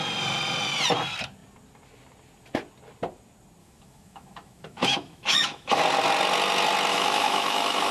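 Cordless drill driving screws into the stair stringer. A long run at the start ends with the motor pitch sagging. A few short trigger blips follow, then a second long steady run to the end.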